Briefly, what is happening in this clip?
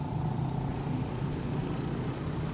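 A steady, even hum like a running motor, with background noise from outdoors.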